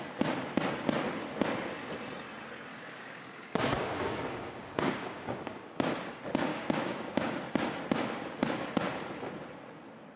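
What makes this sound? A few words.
fireworks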